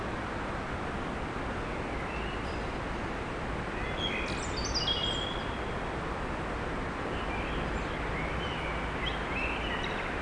Innstraße, Innsbruck, Österreich - Morgenstimmung im Waltherparkpark
vogelweide, waltherpark, st. Nikolaus, mariahilf, innsbruck, stadtpotentiale 2017, bird lab, mapping waltherpark realities, kulturverein vogelweide, vogelgezwitscher, autos fahren vorbei
Innsbruck, Austria, March 2017